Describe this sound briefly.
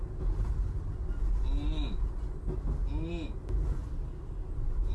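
Steady low rumble of a train carriage in motion.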